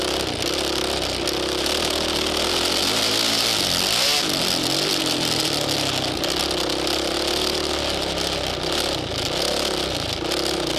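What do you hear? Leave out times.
Honda CRF450X single-cylinder four-stroke dirt bike engine under a rider's throttle, heard up close: the engine note rises and falls, dropping off briefly a few times as the throttle is shut.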